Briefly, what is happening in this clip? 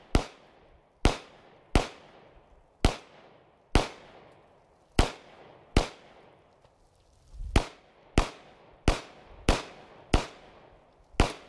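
Handgun fire.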